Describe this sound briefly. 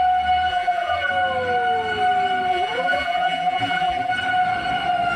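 Fire engine sirens sounding together. One holds a steady high tone.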